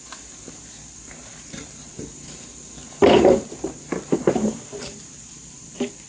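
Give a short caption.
Insects, likely crickets, drone steadily on one high note.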